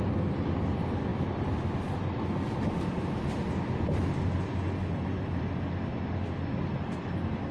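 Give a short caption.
Inside a 2011 NABI 40-SFW transit bus: its Cummins ISL9 diesel engine running steadily.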